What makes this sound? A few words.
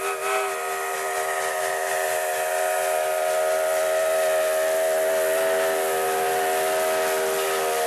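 steam locomotive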